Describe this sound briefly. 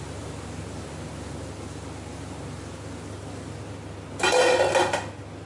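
Wire spider skimmer clinking lightly against a steel kadhai as crisp-fried idli-batter bondas are lifted from the oil.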